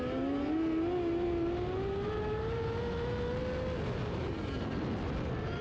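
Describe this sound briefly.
Micro sprint car's engine at high revs, heard from on board. Its pitch climbs along each straight and drops sharply as the car lifts for the turns, several times over.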